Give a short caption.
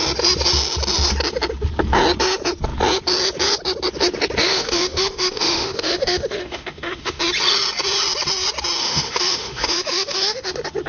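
Hamster sounds: a dense, continuous run of rapid clicks and chattering, with a few brief lulls.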